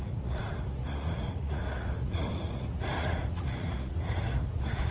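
A boy's faint, uneven breathing: short breaths about twice a second, like quiet crying held back.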